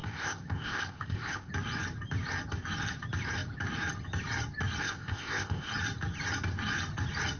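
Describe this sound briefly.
Sharpening stones on a Wicked Edge guided sharpening system rubbed in alternating strokes along a clamped pocket knife's steel edge: a quick, even rasping rhythm as the stones grind out chips in the edge and reestablish the tip.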